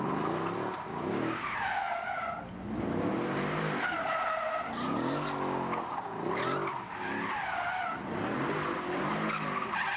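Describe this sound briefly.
A car drifting: its tyres squeal in repeated wavering screeches while the engine revs rise and fall with each slide.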